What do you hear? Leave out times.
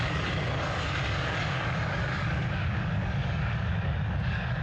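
Airbus A320's twin IAE V2500 turbofan engines spooling up to takeoff thrust.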